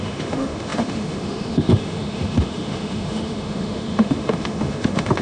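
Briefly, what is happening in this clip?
Honeybees buzzing steadily around an opened hive.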